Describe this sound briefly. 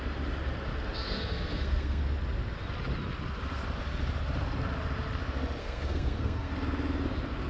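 Motorcycle engine idling with cars moving slowly close by, a steady low rumble.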